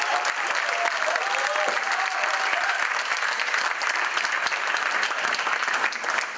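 Audience applauding loudly and continuously, with a few rising-and-falling calls from the crowd in the first three seconds; the clapping stops abruptly at the end.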